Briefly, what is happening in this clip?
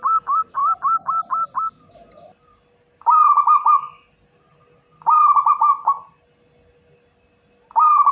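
Zebra dove (perkutut) cooing.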